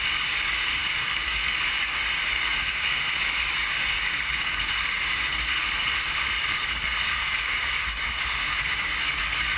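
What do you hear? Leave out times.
Steady rush of wind and road noise on a motorcycle-mounted camera at cruising speed, with the bike's engine running faintly beneath.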